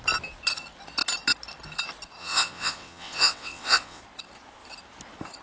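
Glass beer bottles clinking against one another as they are packed upright into a soft cooler: a series of short, ringing clinks at irregular intervals.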